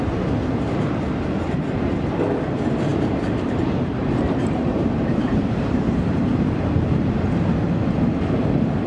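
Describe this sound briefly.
Flatcars of a slow-moving freight train rolling past, steel wheels running on the rails in a steady, continuous noise with faint scattered clicks.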